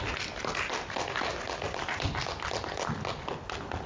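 Scattered applause from a small audience, the individual claps distinct and irregular. It stops near the end.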